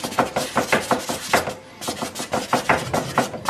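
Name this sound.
paintbrush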